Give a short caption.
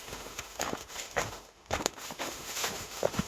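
A person walking through dense scrub and dry grass: irregular footsteps with leaves and stems brushing and crackling against them, stopping and starting with short pauses.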